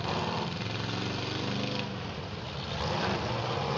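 Demolition derby cars' engines running and revving, their pitch rising and falling as the cars maneuver.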